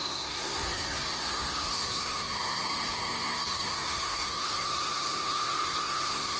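FPV racing quadcopter's brushless motors whining under throttle. The pitch sags briefly about a second in, climbs again and holds steady, then eases down near the end.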